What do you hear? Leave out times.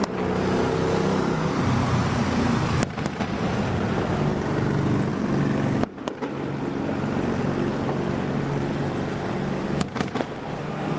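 Distant fireworks display: shells bursting with many sharp bangs at irregular intervals over a continuous crackle.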